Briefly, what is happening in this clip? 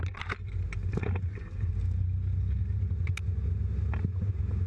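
Jeep Cherokee XJ crawling off-road at low speed, heard from beneath the vehicle: a steady low engine and drivetrain drone, with clusters of knocks and rattles from the suspension and underbody a few times as it goes over logs and rough ground.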